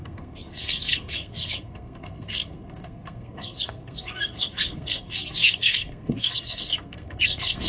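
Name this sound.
sparrow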